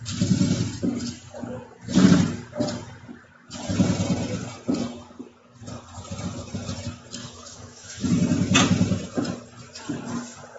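Electric lockstitch sewing machine stitching in several short bursts, stopping and starting as a seam is sewn along the edge of a quilted pencil case beside its zipper.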